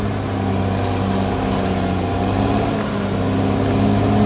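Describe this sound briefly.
Caterpillar D6R bulldozer's diesel engine working under load as the blade pushes earth, a steady drone.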